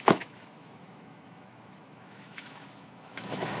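Cardboard and paper being handled while unpacking a shipping box: a single short knock about a third of a second in, then faint rustling near the end.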